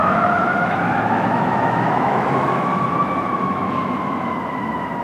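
Fire truck siren sounding as the truck moves away, its pitch rising over about three seconds and then slowly falling, growing gradually fainter.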